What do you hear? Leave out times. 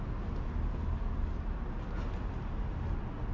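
City street traffic: vehicles running and passing in a steady low rumble.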